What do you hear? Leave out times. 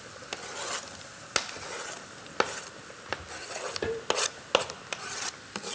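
Cooking utensils clinking and knocking against pans as food is stirred and handled, with a faint sizzle from chopped onions frying in a pan. Scattered sharp clicks.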